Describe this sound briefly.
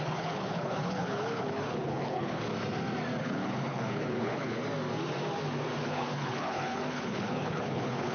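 A field of semi-late model dirt track race cars running laps at racing speed, their V8 engines loud and steady, several engine notes overlapping and wavering up and down in pitch as the cars work the turns.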